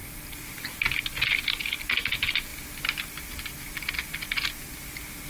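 Typing on a computer keyboard: a quick run of key clicks starting about a second in, thinning out to a few scattered clicks near the end.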